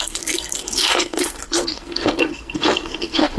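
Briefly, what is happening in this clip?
Close-miked eating of spicy beef brisket soup with glass noodles: long slurps of noodles and broth between stretches of wet chewing, with many sharp mouth clicks.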